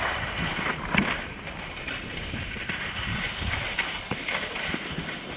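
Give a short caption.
Skis sliding over groomed packed snow: a steady scraping hiss, broken by a few short sharp clicks.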